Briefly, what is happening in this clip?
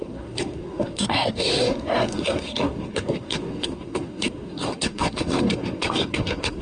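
Close-miked eating: a person chewing a mouthful of masala instant noodles, eaten by hand, with wet mouth clicks and smacks.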